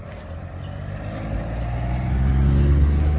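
A motor vehicle passing on the road: its engine note grows louder, peaks about three seconds in and fades as it goes by.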